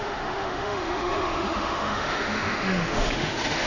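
RC model plane's propeller motor whining, its pitch wavering with the throttle and growing louder as it comes in. About three seconds in there is a thump as the monster-truck wheels touch down, followed by rolling noise on the grass.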